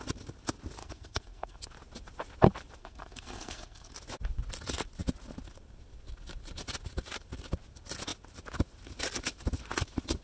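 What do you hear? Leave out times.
Packing tape and cardboard being torn and pulled off a new tyre-and-wheel set: scattered crackles, rips and clicks.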